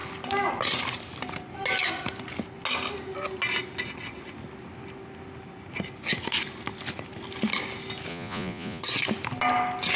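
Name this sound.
spoon and bowl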